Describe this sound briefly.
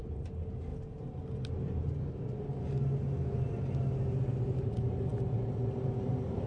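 Intercity bus heard from inside the passenger cabin.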